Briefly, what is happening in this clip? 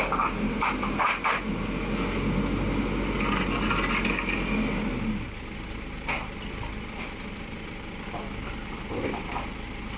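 Merlo telehandler's engine running and revving as it works the pallets off the trailer, with scattered metallic knocks.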